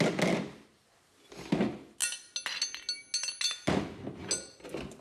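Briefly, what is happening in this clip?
Metal-on-metal clinks and knocks as a steel pickle fork is worked against a bolt threaded into a stuck check valve in a cast Ford flathead fuel pump body, prying the valve out. A string of sharp, irregular knocks, several with a short metallic ring after them.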